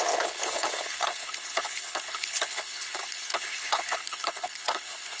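Canoe being paddled quietly: a soft paddle stroke swishing in the water near the start, then many faint irregular clicks and ticks of water and gear against the hull, the sharpest about three and a half and four and a half seconds in.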